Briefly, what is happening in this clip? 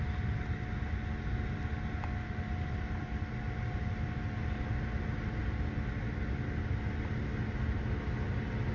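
Steady low rumble of wind on the microphone.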